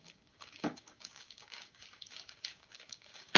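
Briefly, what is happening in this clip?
Clear plastic bag around a small toy figure crinkling and rustling as it is handled and opened by hand.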